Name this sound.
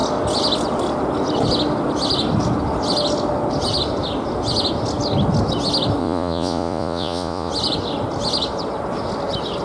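crossing bell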